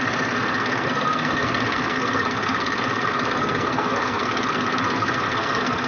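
Massey Ferguson 1035 DI tractor's three-cylinder diesel engine idling steadily.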